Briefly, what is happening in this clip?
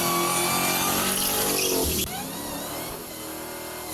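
Dodge Challenger SRT's V8 revving.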